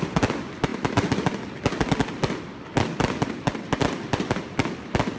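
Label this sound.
fireworks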